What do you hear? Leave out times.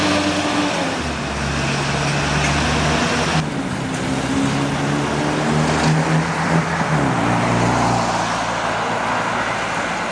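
Single-deck diesel buses passing close by. The first bus's engine note rises and steps down through gear changes as it pulls away.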